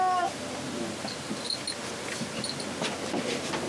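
Cat meowing: the end of a long, drawn-out meow that falls in pitch and stops about half a second in, followed by faint scattered knocks and clicks.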